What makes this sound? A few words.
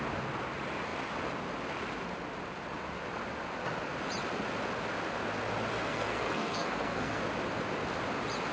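waves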